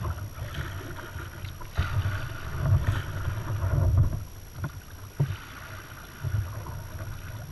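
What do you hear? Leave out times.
Kayak paddling: the paddle dipping and pulling through the water in uneven swells of splashing and dripping, with the hull rumbling against the camera mount.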